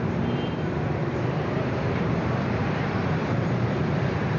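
Steady city street traffic noise, a continuous rumble of vehicles, mixed with indistinct voices of a crowd of pedestrians.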